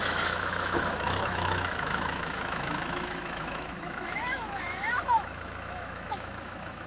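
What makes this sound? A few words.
tractor engine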